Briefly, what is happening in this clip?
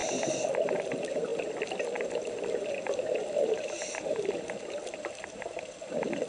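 A scuba diver breathing through a regulator, heard through the camera's underwater housing.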